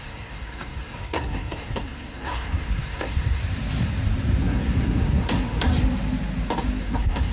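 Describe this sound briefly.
Metal spatula scraping and clanking against a wok as rice noodles are stir-fried, over a steady sizzle.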